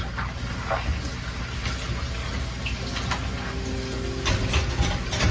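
Dishes being washed by hand at a stainless-steel sink: water running and splashing, with light clinks and knocks of dishware and a quick cluster of sharper clinks about four and a half seconds in.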